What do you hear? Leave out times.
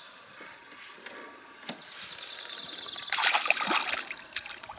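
A small hooked perch splashing and thrashing at the water's surface as it is reeled in to the side of a boat.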